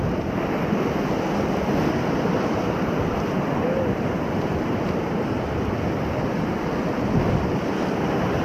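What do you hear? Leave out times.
Steady rush of whitewater rapids of the Ocoee River around a paddle raft, with wind buffeting the microphone. It rises briefly louder a few times.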